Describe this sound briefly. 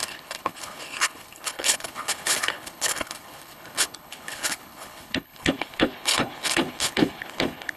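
Wooden wedges being driven into a split birch log.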